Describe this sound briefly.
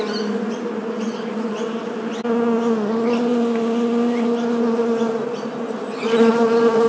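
Bee buzzing.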